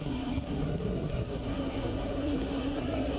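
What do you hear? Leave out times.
Husqvarna 125 WRE's two-stroke single with a Giannelli exhaust, ridden at speed. The engine note climbs slowly.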